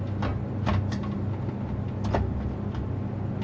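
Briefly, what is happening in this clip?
Dough being kneaded by hand in a steel bowl.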